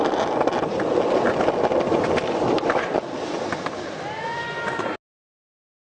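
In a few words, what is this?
skateboard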